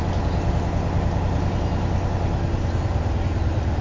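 Semi-truck's diesel engine running at low speed while the truck rolls slowly, heard from inside the cab as a steady low drone.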